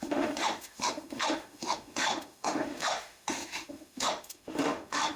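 Flat metal spatula scraping around a kadhai as it stirs a thick mawa, dry-fruit and coconut filling, in short scrapes about two a second.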